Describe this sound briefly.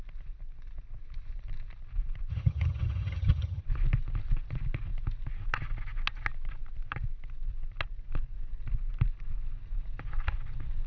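Off-road enduro motorcycle ridden along a bumpy forest trail: a steady low engine rumble, with frequent sharp knocks and rattles as it goes over roots and bumps.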